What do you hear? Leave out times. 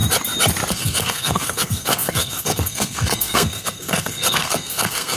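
A blade shaving thin curls of kindling off a wooden stick.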